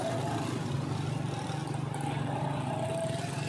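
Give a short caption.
Small motorcycle engine running at a steady cruising speed, heard from on the bike while riding through street traffic.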